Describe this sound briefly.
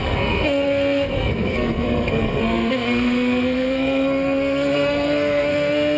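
Onboard sound of a Formula Gloria 1000 single-seater's engine at high revs.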